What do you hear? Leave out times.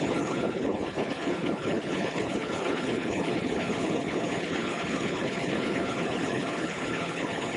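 Poseidon 30 ro-ro ferry's engines running steadily under manoeuvring power while docking, a dense steady rumble and hiss.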